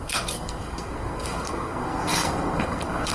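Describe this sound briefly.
Bonsai shears snipping twigs and shoots off a Chinese elm bonsai during winter pruning: scattered sharp snips, some in quick pairs, with short pauses between.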